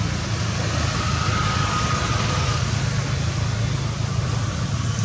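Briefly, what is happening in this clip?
A motor vehicle engine running steadily as a low rumble, with an even hiss of background noise over it.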